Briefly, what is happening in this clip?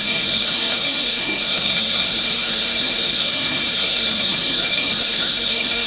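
Permanent-magnet car cooling-fan motor running steadily on 12 V: an even whine over a constant hiss, loud enough to drown out speech.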